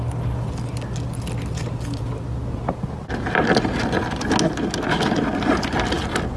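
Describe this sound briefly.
Jointed segments of a 3D-printed articulated plastic toy clicking and rattling against each other as it is bent and handled, with a few sharp, louder clicks.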